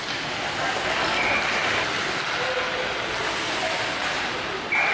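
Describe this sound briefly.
Indistinct voices calling out and chattering in an indoor ice rink over steady background noise, with a few brief high-pitched calls.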